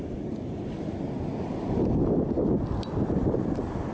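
Wind buffeting the camera's microphone: a low, uneven rumble that gusts louder about two seconds in.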